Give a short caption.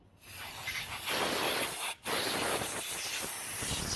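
Compressed-air blow gun blasting dirt off an outboard's lower-unit water-pump mounting surface, in hissing bursts.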